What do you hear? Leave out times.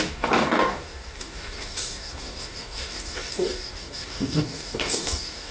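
Crickets trilling steadily in a high, even tone, joined by a few soft knocks and rustles of movement.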